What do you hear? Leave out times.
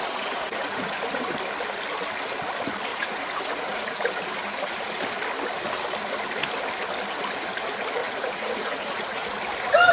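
A stream trickles steadily over rocks.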